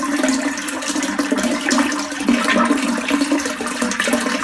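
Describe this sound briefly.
Flushed toilet with water running steadily into the bowl: a continuous rush of water that does not break or fade.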